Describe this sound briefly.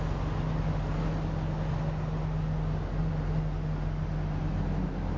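Semi-truck's diesel engine droning steadily with road noise, heard from inside the cab at highway speed: a steady low hum over an even rushing noise.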